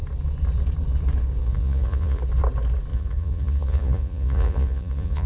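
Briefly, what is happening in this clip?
Volkswagen T3 van driving, heard from inside the cabin: a steady low rumble of engine and road noise, with a few brief clicks.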